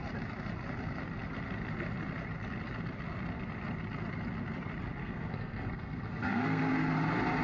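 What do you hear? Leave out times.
Drag-racing car accelerating hard down the strip.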